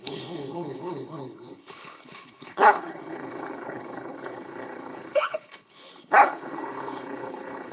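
Rottweiler–Newfoundland mix dog growling from happy excitement, not aggression. A short growl about half a second in, then two long drawn-out growls that each start with a sharp bark-like yelp, about two and a half and six and a half seconds in.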